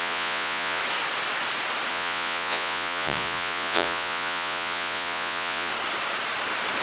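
Steady, even hiss of background noise, with a few faint light clicks about two and a half to four seconds in and one more near the end.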